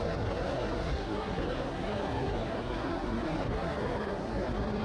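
Sea surf washing and breaking against the rocks of a jetty, a steady rushing wash, with wind buffeting the microphone in a low, fluttering rumble.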